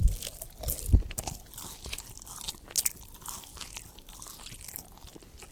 Recorded with Zoom H6 portable Recorder and native Shotgun Mic.